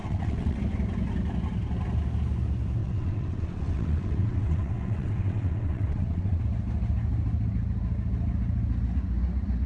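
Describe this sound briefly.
Small boat's engine running steadily, a loud low drone with a rushing hiss over it.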